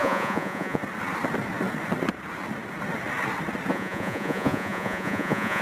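Wind rushing and buffeting over the microphone at an open car window at highway speed, mixed with the car's road noise.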